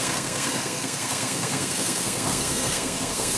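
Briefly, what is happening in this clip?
Electric sprayer pump running, with its lance spraying a jet of water into the fins of a panel radiator. It sputters for a moment.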